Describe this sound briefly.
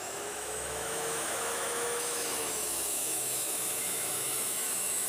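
DeWalt D28870 14-inch abrasive chop saw starting at once and running with a steady motor whine.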